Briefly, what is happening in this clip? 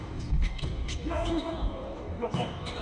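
Volleyball being struck during a rally.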